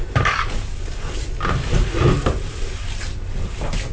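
Bare hands kneading and squeezing raw ground beef meatloaf mixture in a large bowl, in irregular wet strokes.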